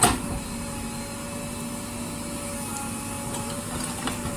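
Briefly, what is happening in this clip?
JCB 3DX backhoe loader's diesel engine running under digging load, a steady drone with a slightly wavering hydraulic whine. Sharp metallic knocks and clanks from the backhoe arm and bucket come in bursts as it cuts and scrapes into the soil.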